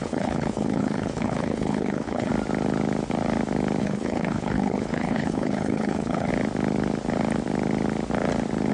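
Gray tabby kitten purring in a steady, rhythmic buzz while it dozes.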